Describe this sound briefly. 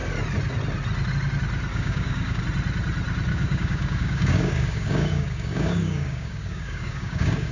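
Triumph Street Twin's 900 cc parallel-twin engine running, its pitch rising and falling with the throttle.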